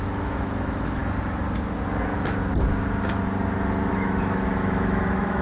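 A wooden plank door on a camp toilet hut shuts with one sharp knock about two and a half seconds in, over a steady low hum.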